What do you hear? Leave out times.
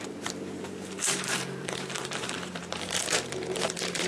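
Clear plastic sleeve crinkling and rustling in the hands as sticker sheets are handled and slid out, in irregular crackles.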